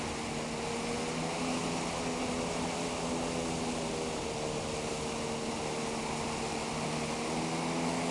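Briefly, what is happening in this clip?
Tow boat's engine running steadily at speed, its pitch dipping and recovering a few times, over a steady rushing hiss.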